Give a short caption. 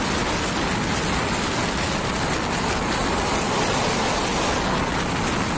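Steady loud rushing noise of a moving passenger train, heard from the open side of a coach: wind on the microphone over the running of the wheels on the track.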